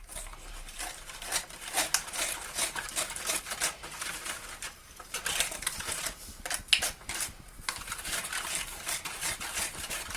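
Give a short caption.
A metal spoon stirring and scraping a butter-and-sugar mixture in an aluminium foil tray: many quick scrapes and taps against the foil.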